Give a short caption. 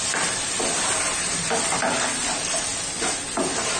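A spatula stirring crumbled paneer into sizzling tomato-onion masala in a non-stick kadhai: a steady sizzle, with about five short strokes of the spatula against the pan.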